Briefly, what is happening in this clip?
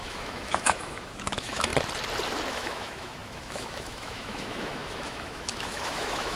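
A dog playing in a shallow muddy puddle.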